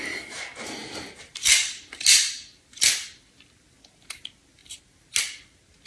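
Milwaukee Fastback folding utility knife being flipped open and shut by hand: five sharp snaps as the blade swings against its stop, spread over about four and a half seconds, with a few faint ticks between them. Soft handling rustle comes before the first snap.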